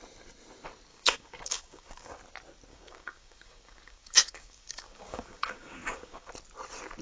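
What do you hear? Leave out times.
Close-miked mouth sounds of a person eating chicken curry and rice by hand: wet chewing, biting and smacking clicks that carry on without a break.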